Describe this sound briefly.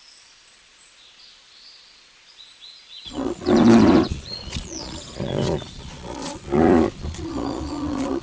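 White rhinoceros calling.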